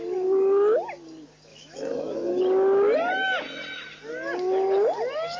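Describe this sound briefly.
Several spotted hyenas calling over one another in rising and falling yelps and whoops, the excited calls of a clan mobbing a lioness.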